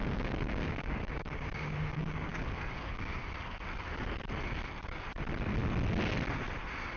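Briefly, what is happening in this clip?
Road traffic and wind rushing over the microphone of a moving bicycle.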